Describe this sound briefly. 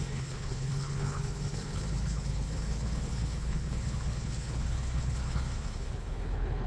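A truck's engine running steadily, heard inside the cab, as the truck descends a mountain road towing a loaded trailer, with road noise.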